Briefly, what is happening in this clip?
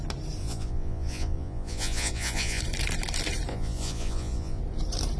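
Irregular rustling and crinkling of plastic and paper as trading cards are handled and slid into plastic card sleeves.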